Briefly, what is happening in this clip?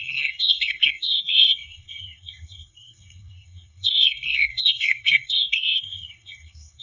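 Oriental magpie-robin (kacer) singing.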